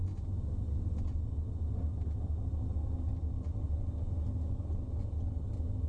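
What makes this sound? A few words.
rotary engine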